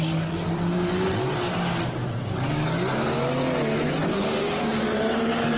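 A competition 4x4 truck's engine revs hard, its pitch climbing and dropping several times as the driver works the throttle, over dirt and tire noise.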